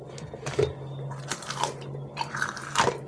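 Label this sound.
squishy toy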